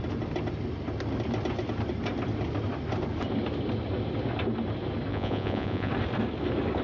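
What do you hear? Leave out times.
Narrow-gauge steam train running, heard from on board: a steady rumble with the clicking and clatter of wheels over the rails.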